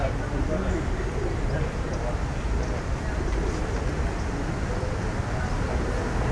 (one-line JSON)
{"title": "R. Direita, Angra do Heroísmo, Portugal - Jardim Duque da Terceira", "date": "2019-11-08 09:56:00", "description": "These recordings are part of the Linschoten Workshop, a work done with the students of the Francisco Drummond school of eighth year.\nA sound landscape workshop with which a mapping has been made walking the city of Angra do Heroísmo, a world heritage site, through the Linschoten map, a map of the XVi century, which draws the Renaissance city. With the field recordings an experimental concert of sound landscapes was held for the commemorations of UNESCO. 2019. The tour visits the city center of Angra. Jardim Duque da Terceira, Praça Velha, Rua Direita, Rua São João, Alfandega, Prainha, Clube Náutico, Igreja da Sé, Igreja dos Sinos, Praça Alto das Covas, Mercado do Duque de Bragança-Peixeria.\nRecorded with Zoom Hn4pro.\n*The garden workers talking.", "latitude": "38.66", "longitude": "-27.22", "altitude": "28", "timezone": "Atlantic/Azores"}